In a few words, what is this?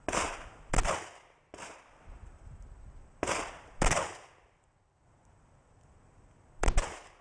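pistol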